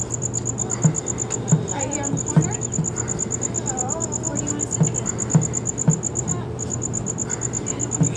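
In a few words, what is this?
insect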